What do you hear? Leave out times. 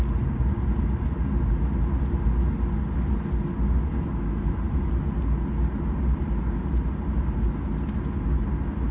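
Cabin noise inside a Boeing 737-800: a steady, deep rumble of its CFM56-7B engines and airflow at constant power, with a faint steady hum above it.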